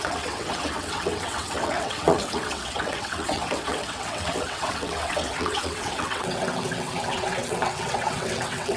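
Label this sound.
water tap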